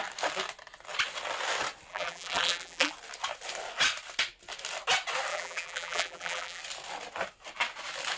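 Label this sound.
balloons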